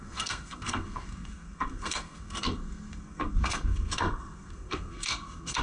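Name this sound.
hydraulic press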